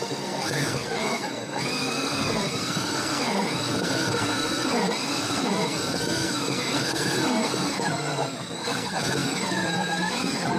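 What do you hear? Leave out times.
DeWalt cordless drill turning a step bit slowly through the plastic of a motorcycle trunk lid, its motor speed rising and falling over and over as the trigger is eased on and off to avoid melting the plastic.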